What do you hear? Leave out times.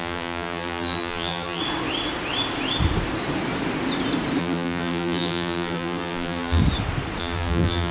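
Several woodland songbirds singing, with short high phrases and quick trills of rapidly repeated notes, over a steady outdoor hiss.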